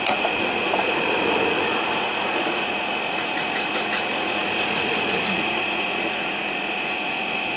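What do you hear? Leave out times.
Airbrush setup running steadily with a constant whine and low hum while black enamel is sprayed onto the model's underframe.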